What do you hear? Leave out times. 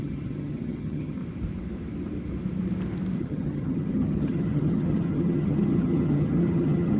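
Airliner engine noise heard from inside the cabin.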